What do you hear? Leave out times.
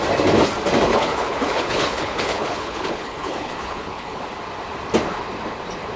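ICF passenger coach running at speed, its wheels clattering over the rail joints under a continuous rumble of track noise and wind.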